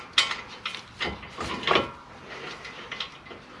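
Metal clinks and scrapes from a brake caliper bracket being held against a new disc rotor while its mounting bolts are started by hand. A few sharp clinks come in the first two seconds, then lighter ticks.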